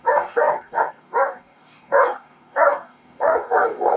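A dog barking repeatedly: about nine short barks, some in quick runs of two or three.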